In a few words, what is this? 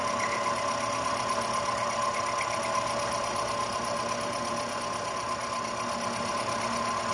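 milling machine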